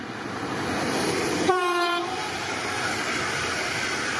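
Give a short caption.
Locomotive-hauled passenger train approaching and passing close by.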